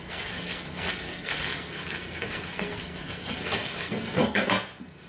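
A toolbox being pulled out of its cardboard packaging: rustling and scraping handling noise with small knocks, and a few louder clatters a little before the end.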